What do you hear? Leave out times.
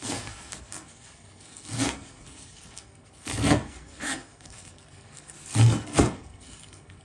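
Leafy cilantro being handled and cut with a knife on a wooden cutting board: about six scattered knocks and rustles.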